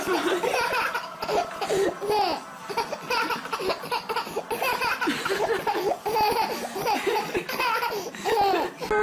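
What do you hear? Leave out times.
An infant laughing hard, in short repeated bursts of laughter with brief pauses between them.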